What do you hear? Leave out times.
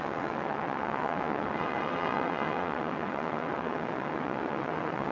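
R160 subway train running along an elevated steel track on a curve, a steady loud noise of wheels on rails.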